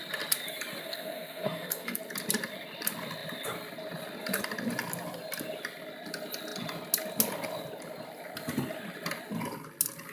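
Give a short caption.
Water swirling and churning in a motor-driven tornado-vortex toy, a steady rushing wash with frequent sharp clicks and rattles.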